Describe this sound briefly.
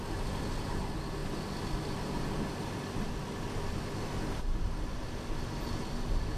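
Passenger train running along the track, heard from an open coach window: a loud, steady rumble of wheels on rails mixed with rushing air.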